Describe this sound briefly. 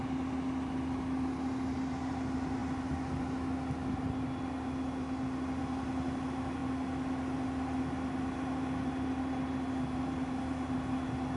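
JCB 205 tracked excavator's diesel engine running steadily at one pitch while the machine levers itself down off a trailer on its bucket.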